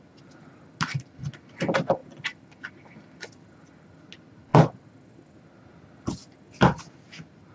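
Scattered light clicks and taps of trading cards and a plastic top-loader being handled and set down on a table mat, with one sharper tap about halfway through and another near the end.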